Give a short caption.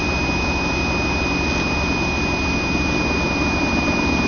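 Cabin noise inside an AH-64A Apache helicopter in flight: a steady high-pitched whine over a low, muffled rumble.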